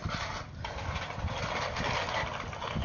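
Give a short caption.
A large Presa Canario–Great Dane cross chewing a raw turkey neck: a run of quick wet crunches and clicks as its teeth work through the neck's bone.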